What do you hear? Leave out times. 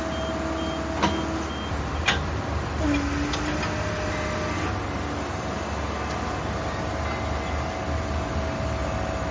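John Deere 345G excavator's diesel engine running steadily.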